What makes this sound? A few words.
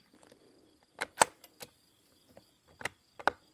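rifle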